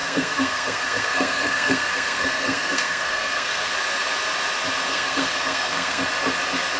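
Handheld electric heat gun running steadily, its fan blowing hot air with a steady high whine. It is heating old vinyl decals on a wooden cabinet so they bubble up for scraping.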